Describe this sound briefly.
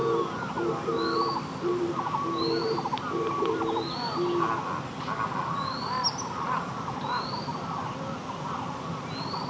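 Forest birds calling.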